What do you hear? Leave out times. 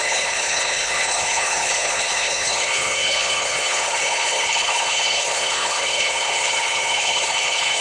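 DeWalt power drill spinning an extra-long drill bit, boring a pilot hole at an angle through a motorcycle fender from the inside.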